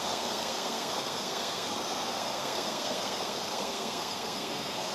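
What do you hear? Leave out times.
Steady rush of flowing stream water.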